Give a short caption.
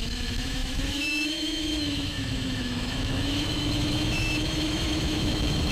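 Electric motor and propeller whine of an FPV aircraft in low, fast flight, its pitch wavering up and down, over a heavy rush of wind on the on-board camera's microphone.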